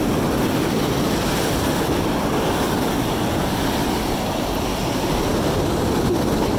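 Steady wash of ocean surf on a beach, with wind buffeting the microphone.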